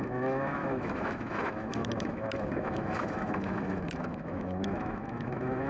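Rallycross car's engine pulling hard and revving up and down through the gears, heard from inside the cabin, with loose gravel clicking against the car and two sharp stone hits about two and a half and four seconds in.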